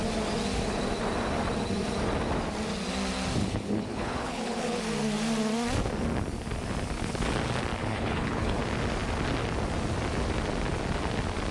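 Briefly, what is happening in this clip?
Small drone's electric motors and propellers humming, heard from the aircraft's own camera, the pitch wavering and shifting as it manoeuvres, under a loud rush of wind on the microphone.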